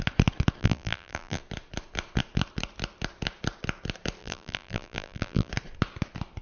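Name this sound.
cardboard tapping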